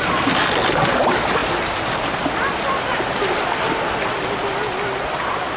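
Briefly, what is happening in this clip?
Water lapping and a plastic kayak being handled at a river's edge.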